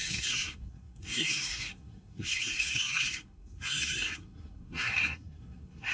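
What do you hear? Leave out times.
Spinning reel being cranked in short spurts.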